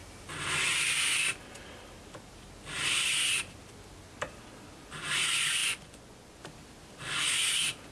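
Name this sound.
sandpaper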